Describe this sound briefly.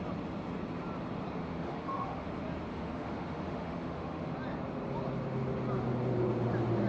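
Motorcycle engines running steadily at idle, with voices chatting over them.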